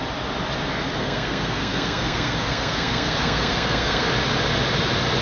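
Steady rumbling background noise with no distinct events, slowly getting a little louder.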